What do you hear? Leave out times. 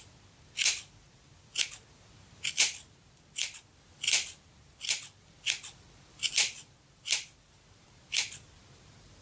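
Scissors snipping through yarn, trimming a small pompom to shape.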